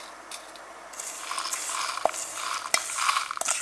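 Dry-roasted whole spices (coriander seeds, cumin, fennel, peppercorns, cloves) and dried red chillies poured from a pan into a stainless-steel mixer-grinder jar. The seeds patter and rattle against the steel, louder after about a second, with a few sharp clicks.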